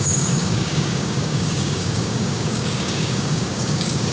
Schönbuch Nature Park, Heuberger Tor - Schönbuch Nature Park in autumn
Naturpark Schönbuch: Vögel, fallende Blätter und Nüsse
Schönbuch Nature Park: Birds, falling leaves and nuts
(Tascam DR-100MX3, EM172 (XLR) binaural)